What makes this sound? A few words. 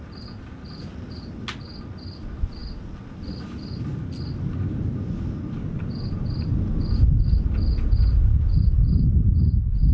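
cricket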